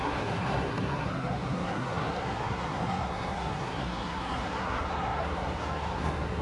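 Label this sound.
car engine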